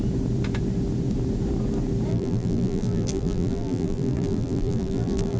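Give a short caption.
Boeing 767-300 cabin noise heard from a window seat during the descent: a steady drone of engines and rushing airflow, with a constant hum running through it and a few faint ticks.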